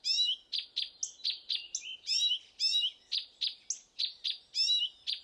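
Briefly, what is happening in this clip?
A bird calling and singing: a string of short chirps and sweeping whistled notes.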